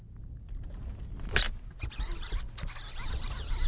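Wind rumbling on the camera microphone, with a sharp click about one and a half seconds in and scratchy rustling handling noise growing louder through the second half as the camera is moved.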